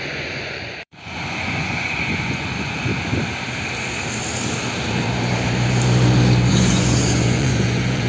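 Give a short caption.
Jet airliner engines, a Boeing 737's, running at low power on the runway.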